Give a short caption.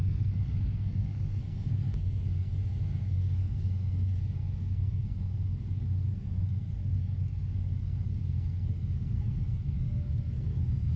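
Steady low rumble of a Boeing 777 heard inside the passenger cabin during descent.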